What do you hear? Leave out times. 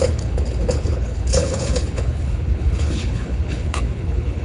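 A few faint clicks and scrapes of a metal spoon scooping out baking powder, over a low steady hum.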